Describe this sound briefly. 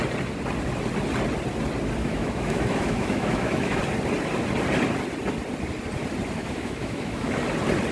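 Heavy rainstorm.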